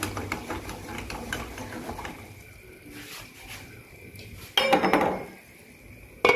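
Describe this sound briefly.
Spicy fish-curry masala sizzling in oil in a frying pan, with a steady hiss and a few sharp pops.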